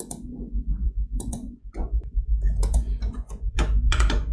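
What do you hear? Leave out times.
Computer mouse clicking at irregular intervals, with single clicks and quick double clicks, over a low steady hum.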